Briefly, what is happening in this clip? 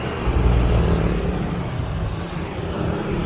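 City street traffic: a steady rumble of road vehicles with several passing one after another.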